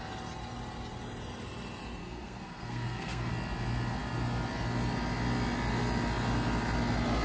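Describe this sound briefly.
Trane heat pump outdoor unit running.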